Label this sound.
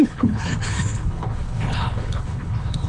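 wind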